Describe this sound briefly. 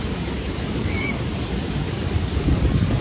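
Steady rushing roar of a large waterfall, Burney Falls, pouring down a cliff into its pool.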